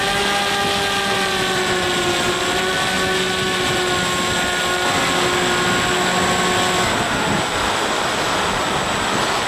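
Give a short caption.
Electric brushless motor and pusher propeller of a Bixler 3 RC plane whining over rushing airflow noise on the onboard microphone, the pitch changing with the throttle.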